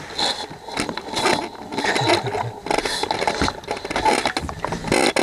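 Irregular scrapes and knocks as a landing-net pole is handled against a boat's side, with the loudest knock near the end.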